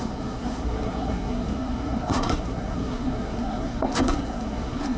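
A chef's knife slicing a tomato into wedges, the blade knocking sharply on a plastic cutting board about three times, over a steady background hum.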